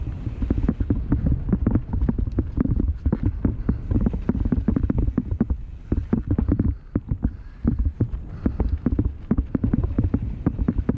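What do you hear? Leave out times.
Mountain bike descending a bumpy dirt singletrack at speed: wind buffeting the microphone and a constant rumble of tyres on dirt, with quick rattles and knocks from the bike over every bump.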